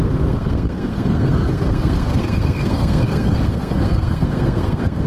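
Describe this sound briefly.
Motorbike ride through city traffic: steady engine and road noise with wind buffeting the microphone.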